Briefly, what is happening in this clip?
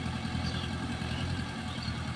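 Mahindra tractor's diesel engine running steadily at low revs while its hydraulics raise the tipping trailer bed.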